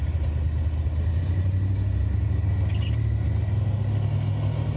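Engine of a Toyota pickup rock crawler running under load as it crawls up a rock ledge, a steady low note that rises slightly in pitch about four seconds in.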